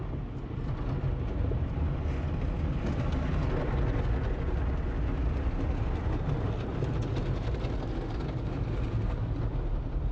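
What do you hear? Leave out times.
Automatic tunnel car wash heard from inside the car's cabin: water spray and cloth wash strips beating and sweeping over the roof and windshield, a loud, steady wash of noise with a deep rumble beneath.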